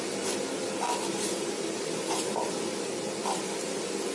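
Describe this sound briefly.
Kitchen knife slicing through petai (stink bean) pods onto a cutting board.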